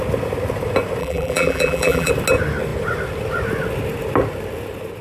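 A silicone spatula rapped five times in quick succession on the rim of a speckled enamel double-boiler bowl, each tap ringing briefly, then one more knock about two seconds later, over a steady low hum.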